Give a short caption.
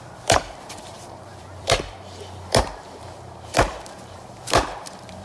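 Hand axe chopping into a stick of wood stood on a stump chopping block: two light taps.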